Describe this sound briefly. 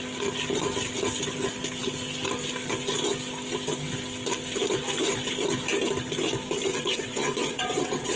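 Metal slotted spoon stirring an oily masala with tomato ketchup around a metal pot: repeated irregular scrapes and clinks of spoon on pot.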